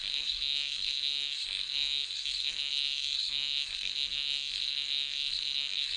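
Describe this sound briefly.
A 386 computer buzzing at a high, steady pitch while its BIOS counts up the memory on power-on.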